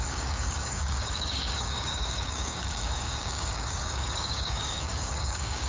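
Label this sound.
insects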